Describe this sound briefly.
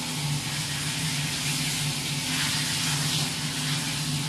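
Handheld shower head spraying water onto a small dog's coat: a steady hiss of running water that dips briefly a couple of times, over a low steady hum.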